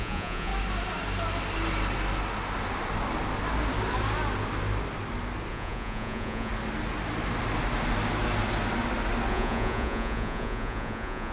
Xida Rd., East Dist., Hsinchu City - the underground passage
Walk through the underground passage, Traffic sound
Hsinchu City, East District, 新竹市西大路人行地下道, January 2017